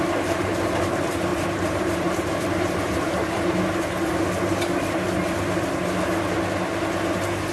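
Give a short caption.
Soft, faint scraping of paneer being rubbed over a plastic hand grater into a bowl, over a steady low mechanical hum that is the loudest thing heard.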